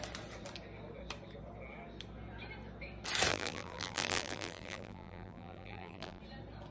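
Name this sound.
plastic bag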